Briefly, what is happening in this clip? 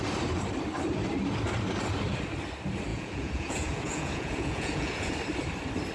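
Passenger express train running at speed, heard from on board.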